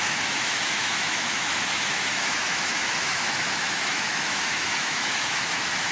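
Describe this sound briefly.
River rapids rushing over rocks: a loud, steady, even roar of whitewater.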